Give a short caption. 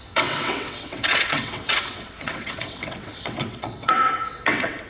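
Socket ratchet wrench on a long extension undoing the 17 mm bolts of a front brake caliper bracket: irregular ratchet clicking mixed with sharper metal clanks, the loudest a short ringing clank late on.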